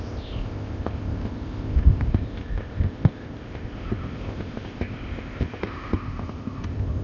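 Rain falling, with scattered drops clicking sharply, over wind rumbling on the microphone.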